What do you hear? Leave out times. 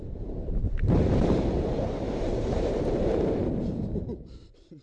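Loud wind rushing over a helmet-mounted action camera's microphone as the jumper free-falls on a rope jump.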